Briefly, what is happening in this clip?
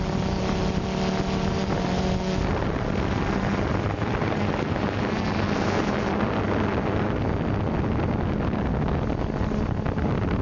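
DJI Phantom 2 quadcopter's motors and propellers whirring steadily as heard from the GoPro mounted on it, with wind rushing over the microphone.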